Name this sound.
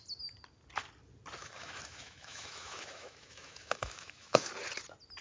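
bird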